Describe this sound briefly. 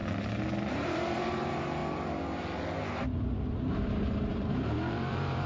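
Drag race car's engine heard from inside the cockpit, running with a heavy low rumble and revved up and down several times.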